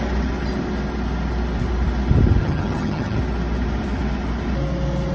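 John Deere 135G excavator's diesel engine running steadily as it swings a load on a chain, with a brief louder surge about two seconds in. A steady whine sets in near the end.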